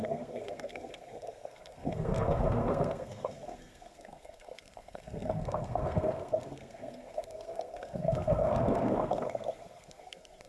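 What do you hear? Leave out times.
Scuba diver breathing underwater through a regulator.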